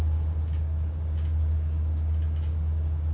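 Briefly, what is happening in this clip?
Steady low rumble of a moving train, heard from inside the carriage, with faint light ticks now and then.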